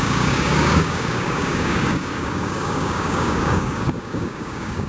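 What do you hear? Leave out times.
Airbus A320neo jet engines running as the airliner taxis.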